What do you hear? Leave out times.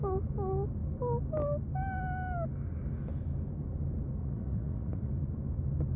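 Steady low rumble of a car cabin on the move.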